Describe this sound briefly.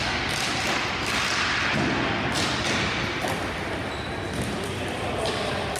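Ball hockey play.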